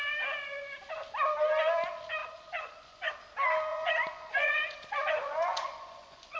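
A pack of beagles baying on a running rabbit's track. Several hounds' calls overlap, following one another about twice a second, some falling in pitch.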